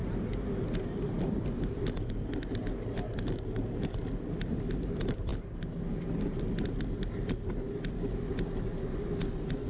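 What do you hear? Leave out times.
Bicycle riding over sidewalk concrete, heard from a camera mounted on the bike: a steady low rumble.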